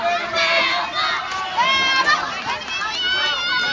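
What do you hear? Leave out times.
Young players' high-pitched voices shouting and cheering almost without a break, the kind of loud dugout cheering heard at a youth softball game.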